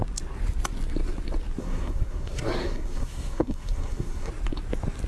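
Close-miked wet mouth sounds of eating soft buttercream cake: smacking and small sticky clicks as the cream is chewed, with a metal spoon scooping through the frosting.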